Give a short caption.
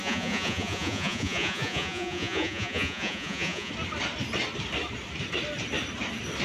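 Indian Railways passenger coaches rolling past close by, their wheels clattering over the rail joints with a steady rumble and a run of sharp clicks.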